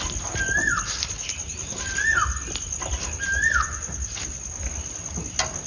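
A faint animal call, a short chirp that rises then falls, repeated three times about a second and a half apart over a faint steady high-pitched whine, with two sharp clicks near the end.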